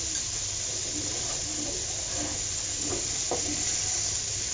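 Vegetable stalks stir-frying in oil in a wok: a steady sizzle as a wooden spatula turns them. There is a short knock of the spatula against the pan about two-thirds of the way through.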